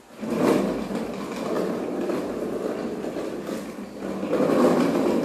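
Plastic wheels of a child's ride-on toy car rolling over a tiled floor: a steady rumble that starts about half a second in and grows louder near the end.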